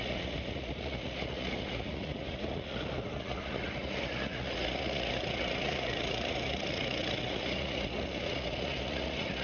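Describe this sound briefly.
Racing go-kart's engine running continuously at speed around the track, heard close up from on board the kart.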